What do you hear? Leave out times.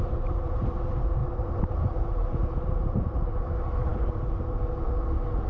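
Super73 RX electric bike accelerating.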